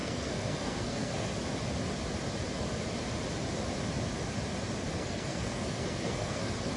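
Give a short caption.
Steady rush of floodwater spilling over the surplus weir of a full lake tank and churning in whitewater below.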